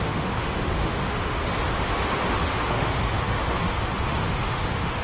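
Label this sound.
ocean waves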